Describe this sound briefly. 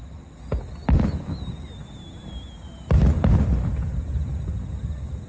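Aerial fireworks shells bursting: a series of sharp booms, each trailing off in a low rolling rumble.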